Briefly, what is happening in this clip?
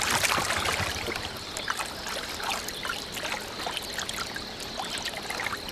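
Water trickling and splashing as a wooden boat is pushed through the water with a bamboo pole.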